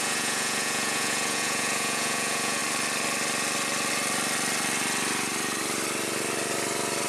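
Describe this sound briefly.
Small engine running steadily at constant speed, the kind of petrol water pump used to drain a ditch.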